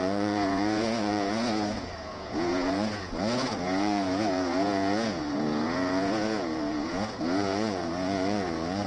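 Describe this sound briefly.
Off-road dirt bike engine revving up and down continuously as it is ridden along a trail.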